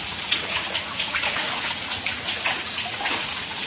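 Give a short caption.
Steady rain falling on standing water and a flooded concrete floor, a dense patter of small drop ticks.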